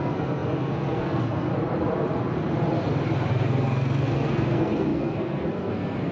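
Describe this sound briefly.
Street traffic.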